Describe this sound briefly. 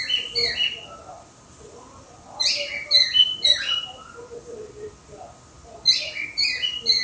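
Male cockatiel calling to its mate.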